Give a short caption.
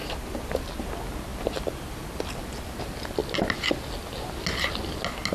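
Close-up chewing of spicy instant noodles, quiet and wet.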